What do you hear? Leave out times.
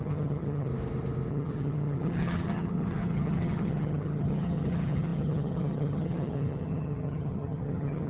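Interior drive noise of a Mercedes-Benz Conecto G articulated bus.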